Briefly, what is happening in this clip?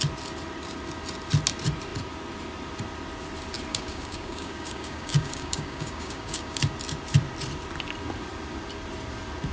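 Small wood chisel cutting and scraping into a carved wooden lure body, irregular short clicks and scrapes as chips come away from a cavity for a weight. A faint steady hum runs underneath.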